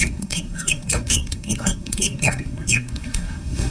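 Felt-tip marker writing on a glass lightboard: a quick series of short, high squeaks and taps as each letter is stroked, thinning out near the end.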